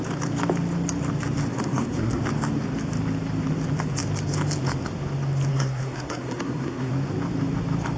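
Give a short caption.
Two guinea pigs chewing raw vegetables: a fast, irregular run of small crunching clicks as they bite and grind cauliflower and lettuce.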